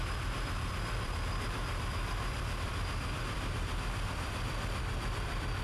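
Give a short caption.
A ship's engines running steadily under way, a constant low hum with a thin high whine above it.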